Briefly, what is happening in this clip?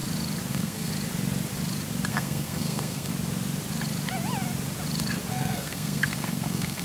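Korat mother cat purring steadily while her kittens nurse.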